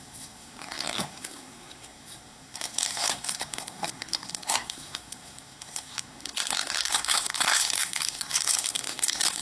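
Thin plastic wrapper crinkling and tearing as a small toy figure is unwrapped by hand, in scattered bursts at first and then continuous, with a sharp click a little over half a second in.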